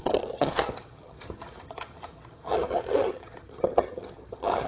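A zippered hard-shell glasses case being handled and unzipped: a few light knocks and clicks, then rasping stretches of the zip being pulled about three seconds in and again near the end.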